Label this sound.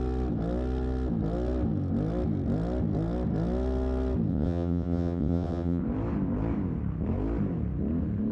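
ATV engine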